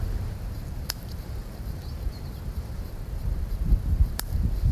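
Wood fire crackling in a small titanium gasifier wood stove, with two sharp pops, one about a second in and one near the end, over a steady low rumble.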